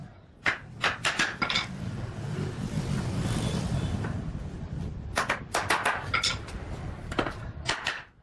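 Groups of sharp wooden knocks as chair rails and posts are tapped and pressed together at their mortise-and-tenon joints, with a stretch of rustling from the wood being handled about halfway through.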